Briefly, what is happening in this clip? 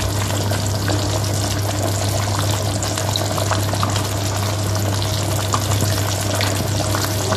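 A pot of tomato fish soup simmering on a gas hob: a steady bubbling hiss, with a steady low hum underneath.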